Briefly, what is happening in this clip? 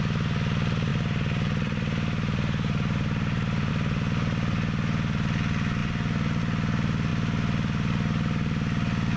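Homemade minitractor's engine running steadily as it pulls cultivator tines through the soil.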